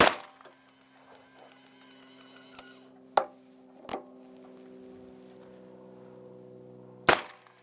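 Two gunshots from a Taylor's & Company Cattleman single-action revolver in .44 Special, fired from a Ransom Rest about seven seconds apart. Between them come a few sharp metallic clicks as the revolver is reset in the rest and its hammer cocked for the next shot.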